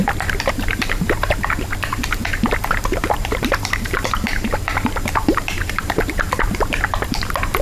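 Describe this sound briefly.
Unboxing a package by hand.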